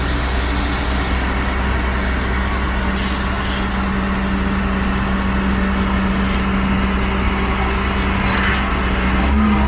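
Diesel engine of a Doosan DX140W wheeled excavator running steadily while its arm works the demolition rubble. Near the end the engine note rises and gets louder for about a second as it revs up.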